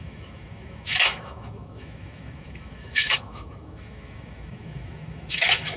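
Pistol-grip garden hose spray nozzle squeezed in three short bursts of spray, about two seconds apart.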